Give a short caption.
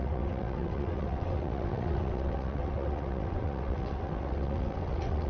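Scania K320UA articulated city bus on the move, heard from inside the passenger cabin: a steady low engine and road drone with whines that rise and fall in pitch, and faint interior rattles.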